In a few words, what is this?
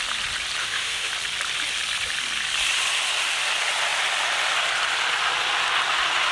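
frying food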